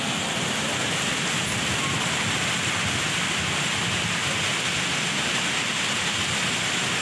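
Heavy rain falling steadily, an even hiss of the downpour.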